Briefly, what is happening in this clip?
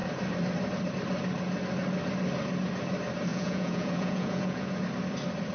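Cabin of a ZiU-682GM1 trolleybus standing still.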